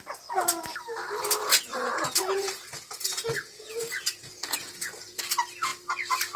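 Domestic chickens clucking in short repeated calls while feeding at a trough, mixed with many sharp clicks.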